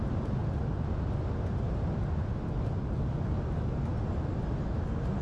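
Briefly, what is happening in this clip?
Steady low road rumble of a car driving, tyre and engine noise heard from inside the cabin, with no distinct events.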